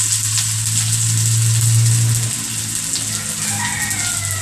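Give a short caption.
Chopped onion sizzling in hot refined oil in a kadai, frying toward golden-red.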